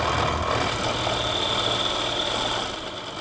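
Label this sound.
power tool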